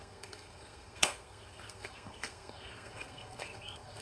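Scissors cutting through the sealed plastic of a CGC comic book holder: a few sharp snips, the loudest about a second in and another about halfway through, with smaller clicks between. Birds chirp faintly in the background.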